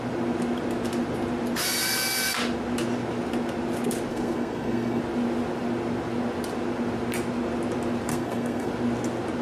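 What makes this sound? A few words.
electric screwdriver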